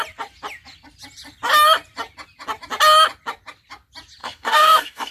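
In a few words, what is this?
rooster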